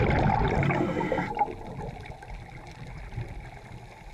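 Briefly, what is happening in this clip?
Scuba regulator exhalations heard underwater.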